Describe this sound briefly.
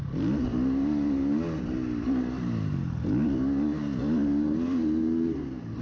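KTM 350 SX-F's four-stroke single-cylinder engine, heard from on the bike, revving up hard and rolling off again and again as the bike accelerates, shifts and slows around a dirt motocross track.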